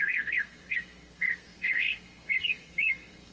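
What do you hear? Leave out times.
A small bird chirping and twittering, a series of short, quick high phrases with brief gaps between them.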